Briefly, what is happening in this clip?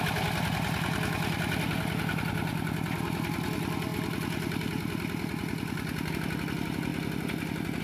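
Kubota RT120 single-cylinder diesel engine on a two-wheel walking tractor, chugging steadily under load as its cage wheels pull through paddy mud.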